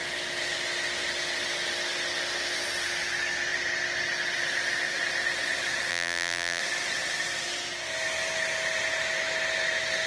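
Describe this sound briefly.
Greenworks electric pressure washer running with a steady whine while its foam lance sprays a hissing jet of foam onto a car's body.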